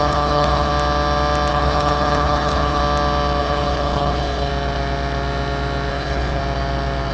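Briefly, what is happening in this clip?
Model aircraft's motor and propeller heard from on board in flight: a steady, high-pitched hum with several overtones.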